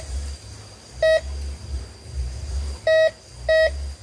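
Metal detector beeping in short repeated tones, about five times (one longer beep a little past three seconds), as it passes over a buried metal target. A low rumbling noise runs underneath.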